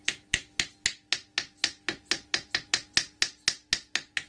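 Rapid, even hammer taps, about four a second, on a wooden drift held against a Colchester lathe compound slide, knocking out the gib strip, which is stuck with old grease and has just begun to move.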